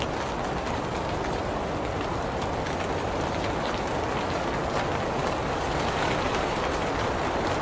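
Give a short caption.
Steady rain falling on the leaves of a tree, with a few sharper single drips.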